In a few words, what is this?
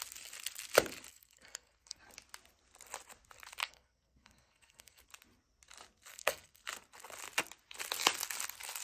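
bubble wrap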